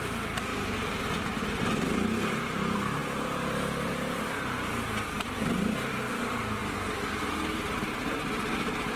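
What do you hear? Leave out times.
Mini tractor's small engine running under load as it churns through deep mud and water.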